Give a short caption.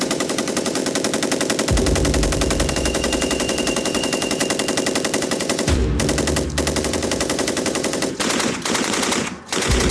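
SAR 762 MT belt-fed machine gun in 7.62×51 mm NATO firing on full automatic.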